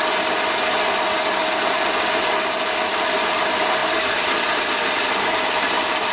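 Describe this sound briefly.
Chinese mini lathe running and taking a turning cut on the front diameter of a workpiece: a steady motor whine with the noise of the cutting tool on the metal.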